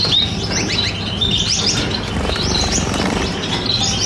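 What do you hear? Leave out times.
Many caged finches chirping and calling at once, short high chirps overlapping without pause.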